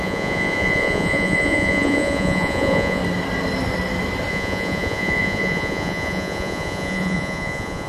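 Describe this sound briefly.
Great Western Railway diesel multiple units running through the station.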